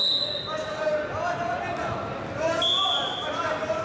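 Referee's whistle blown twice, a short steady blast just after the start and another about two and a half seconds in. The first restarts the bout. Shouting voices and chatter carry on underneath in a reverberant sports hall.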